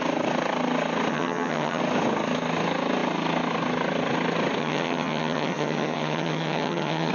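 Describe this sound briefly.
Bell 407 helicopter, its four-blade main rotor and turbine running steadily and loud as it climbs away overhead.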